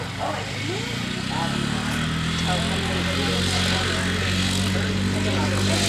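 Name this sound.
engine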